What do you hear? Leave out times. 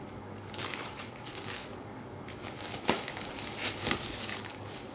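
Cardboard box packaging and plastic wrapping being handled by hand: irregular rustling, crinkling and scraping of card and plastic as the cardboard insert and the bagged and bubble-wrapped contents are lifted out.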